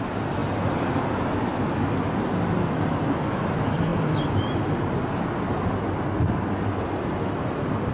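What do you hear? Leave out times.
Urban street ambience dominated by road traffic.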